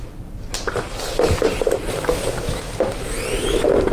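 Motorised plastic pet toy bone knocking a few times on a wooden floor, with its small electric motor's whine rising in pitch near the end as it speeds up.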